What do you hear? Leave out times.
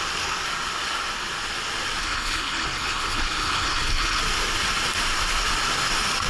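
Rushing whitewater of a river rapid heard from a kayak running it, swelling louder through the rougher stretches.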